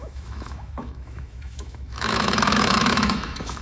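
A buzzing whirr lasting about a second and a half, starting about two seconds in, from an electric aircraft tug's wheels and drive being rolled by hand across a hangar floor with the tug switched off, under a faint steady hum.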